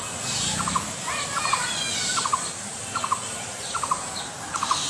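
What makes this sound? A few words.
bird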